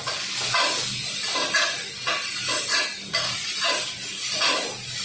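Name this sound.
wok stir-fry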